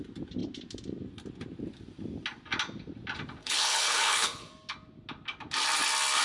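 A cordless power tool runs in two short bursts of just under a second each, about two seconds apart, driving a socket on an extension to snug up the side step's middle mounting bolts. Before the bursts come scattered sharp clicks of the socket and metal hardware.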